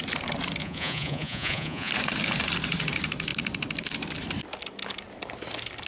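Leaves and twigs of dense shrubs rustling and crackling as they brush past on an overgrown trail, in many short irregular crackles. It dies down to a quieter rustle about two-thirds of the way through.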